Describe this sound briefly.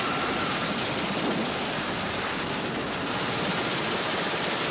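MV-22 Osprey tiltrotor running on the ground, its twin turboshaft engines and proprotors turning: a loud, steady rush of rotor and turbine noise with a thin high whine that comes and goes.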